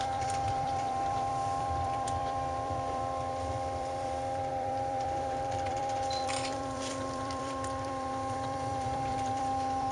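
Montreal Tower funicular cabin in motion: a steady low rumble under a set of steady whining tones, which shift slightly about six seconds in, with a few faint clicks.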